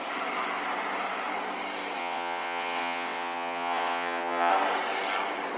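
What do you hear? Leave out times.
Goodyear blimp, a Zeppelin NT airship, flying low overhead.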